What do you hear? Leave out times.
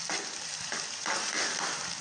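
Sliced onions sizzling in oil in a metal wok.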